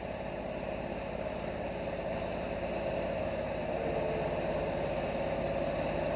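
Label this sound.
tram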